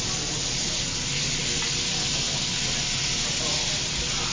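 Thick block of Kobe beef sizzling on a hot teppanyaki steel griddle, a steady frying hiss. The metal spatula clicks sharply against the plate about two seconds in and again near the end.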